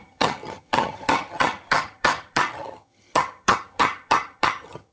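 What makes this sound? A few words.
hammer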